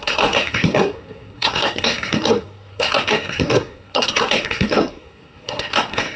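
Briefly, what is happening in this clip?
UpLULA universal pistol magazine loader loading 9mm cartridges into a Glock magazine. First some scattered clicks and scrapes as the loader is fitted and handled.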